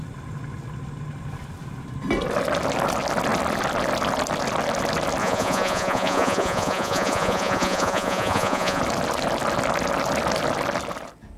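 Chicken and chestnut stew simmering in an open enamelled cast-iron pot: a dense, steady bubbling and popping of the braising liquid. It starts suddenly about two seconds in and cuts off abruptly near the end.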